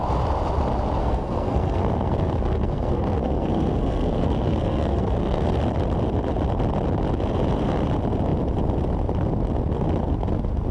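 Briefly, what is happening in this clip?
Freefall wind rushing over the microphone of a skydiver's camera: a loud, steady roar heavy in the low end.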